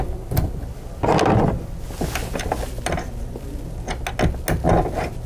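Small clicks and knocks of hardware being handled as a bolt is hand-screwed into a plastic kayak steering mount, with a louder rustling scrape about a second in and a quick run of clicks near the end.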